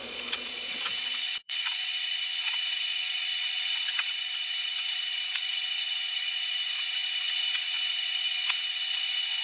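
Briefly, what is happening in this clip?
Bee vacuum running.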